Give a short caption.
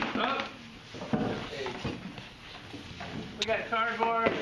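Wooden lab cabinet doors and drawers being opened and shut.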